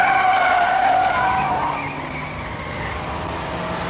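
Car tyres squealing as the car pulls away hard: one long squeal that starts suddenly, sags slightly in pitch and fades over about three seconds, with the engine running under it.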